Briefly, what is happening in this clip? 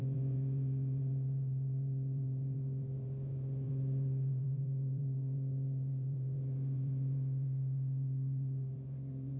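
Cessna 414A Chancellor's twin turbocharged piston engines and propellers, heard inside the cabin, coming up to takeoff power.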